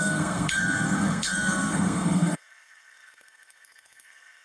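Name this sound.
hammer on anvil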